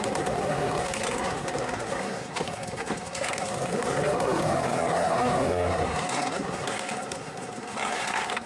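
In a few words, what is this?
outboard motor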